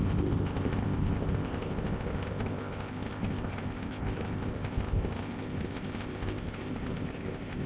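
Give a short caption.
Steady low outdoor rumble.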